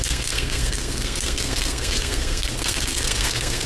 Green Ln, Malton, UK - falling sycamore leaves ...
falling sycamore leaves ... parabolic ... very cold and still morning ... the dessicated leaves falling in almost a torrent ... bird calls ... pheasant ... great tit ... blue tit ... blackbird ... chaffinch ... crow ... background noise ...
Yorkshire and the Humber, England, United Kingdom, 19 November 2019, ~10:00